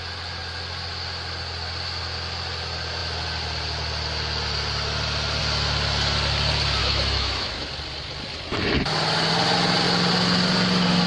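Engines of lifted off-road pickup trucks running as they drive slowly through deep snow: a steady engine hum with a hiss over it. About eight seconds in it breaks off sharply and a second truck's engine takes over.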